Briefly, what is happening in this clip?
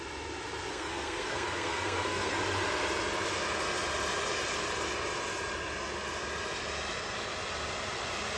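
A JetCat PHT3 gas-turbine-powered 1:4 scale Hughes 500D RC helicopter in flight, its turbine and two-metre main rotor making a continuous jet-like rush.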